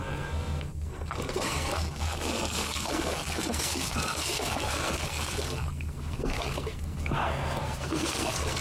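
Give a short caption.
A large hooked redfish thrashing at the surface right beside a kayak, splashing and churning the water in repeated surges. A steady low hum runs underneath.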